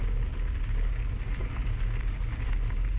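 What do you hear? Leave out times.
Bicycle tyres crunching over a crushed-gravel path with wind rumbling on the microphone.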